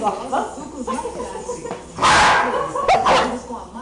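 A young blue heeler (Australian Cattle Dog) barking: one loud bark a little past halfway, then two shorter barks close together about a second later.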